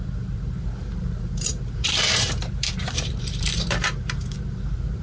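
Small metal jewelry pieces clicking and clinking as they are handled and set down on the table, with a brief louder rattle about two seconds in.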